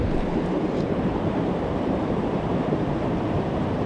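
Steady rush of a rocky river running high, water pouring over rapids and boulders.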